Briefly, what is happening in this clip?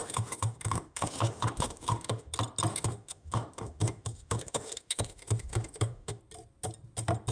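Popcorn and ice rattling and clinking against a cup in fast, dense clicks, probably as they are worked with a utensil. The rattling comes in three long spells broken by two short pauses.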